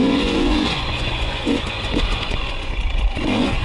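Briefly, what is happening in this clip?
Single-cylinder dirt bike engine being ridden along a rough trail, its revs rising and falling over and over as the throttle is worked on and off.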